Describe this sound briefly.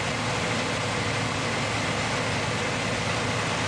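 Aeronca 7AC Champion's engine and propeller droning steadily, heard from inside the cockpit with wind noise.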